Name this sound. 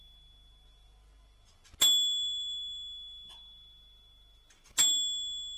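bell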